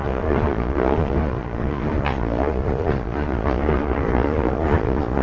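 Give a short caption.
Loaded freight gondolas rolling past: a steady rumble of steel wheels on rail with scattered clicks and clanks from the wheels and couplers.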